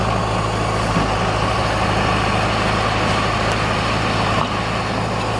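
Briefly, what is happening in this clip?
Tata 2518 tipper truck's diesel engine running steadily while its hydraulic hoist raises the dump body to tip a load of soil.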